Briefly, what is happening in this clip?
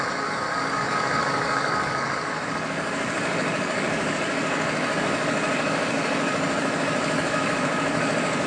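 Lollini 500 mobile scrap metal baler shear running: its engine and hydraulics hold a steady note with a constant whine on top while the loading crane is worked.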